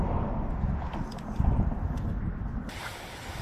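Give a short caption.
A fishing reel being cranked fast, its drag and gears ratcheting, while a bass is fought on the line.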